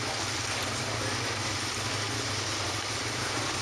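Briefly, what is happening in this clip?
Lexus LFA's V10 engine idling steadily, a low even hum with no revving, under background voices and outdoor noise.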